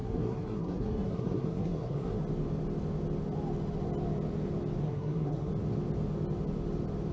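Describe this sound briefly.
Steady low mechanical hum with a constant tone, the background drone of a running fan or appliance.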